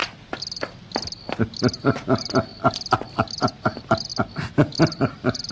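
Crickets chirping in a steady, even rhythm. From about one and a half seconds in, a man laughs quietly in a quick run of short pulses.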